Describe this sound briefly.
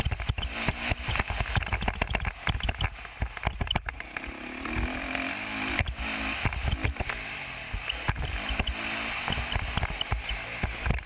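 Dirt bike engine under a helmet-mounted camera, its pitch rising and falling again and again as the rider throttles up and eases off along the track. Heavy wind buffeting on the microphone and jolts from the bumps run through it.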